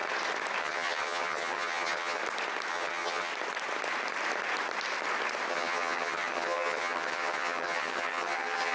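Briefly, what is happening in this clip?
Audience applauding steadily, a sustained ovation.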